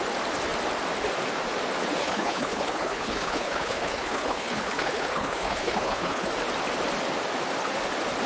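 River water running over a stony bed: a steady, even rush of flowing water.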